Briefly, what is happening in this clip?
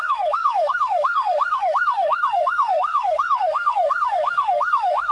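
Police car siren in a fast yelp pattern.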